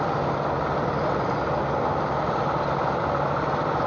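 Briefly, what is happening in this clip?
Wooden fishing boat's engine running steadily under way, an even, unchanging drone.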